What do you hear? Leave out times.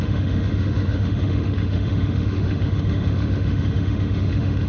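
The engine of a 1979 Case 580C backhoe loader running steadily near idle while the backhoe arm is worked on its hydraulics.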